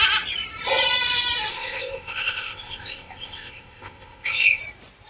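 Farm animals calling: several drawn-out, wavering cries with short rising chirps between them.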